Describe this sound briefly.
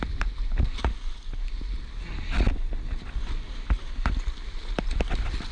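Wind buffeting the microphone over surf washing against rocks, with many sharp knocks and bumps throughout.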